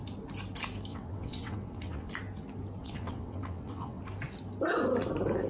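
A man eating spicy instant noodles fast: faint clicks and chewing. About four and a half seconds in comes a louder, longer noisy sound, and a short sharp one follows near the end.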